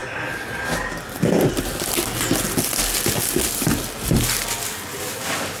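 Clear plastic wrapping crinkling and crackling as it is handled and pulled off a cardboard box, with a few sharper snaps between about one and a half and four and a half seconds in.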